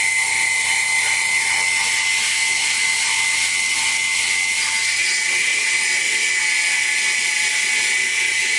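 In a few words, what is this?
table saw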